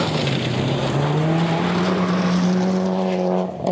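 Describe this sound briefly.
Rally car engine revving hard on a gravel special stage.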